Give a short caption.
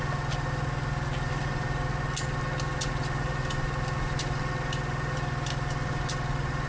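A heavy-equipment engine idling steadily.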